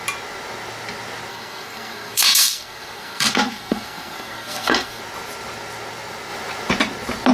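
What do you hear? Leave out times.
Pneumatic brad nailer driving 1¼-inch galvanized brads into the bat house's wooden front panels.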